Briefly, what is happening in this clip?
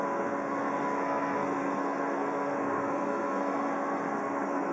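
Electric train standing at the platform, giving a steady electrical hum with several constant tones over an even fan-like hiss, unchanging throughout.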